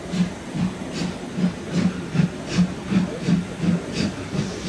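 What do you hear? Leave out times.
Steam locomotive exhaust chuffing as the train starts away.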